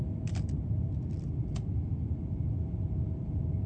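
Steady low rumble of an airliner's engines and rushing air heard inside the cabin, with a faint steady whine above it. A few light clicks come between about half a second and two seconds in.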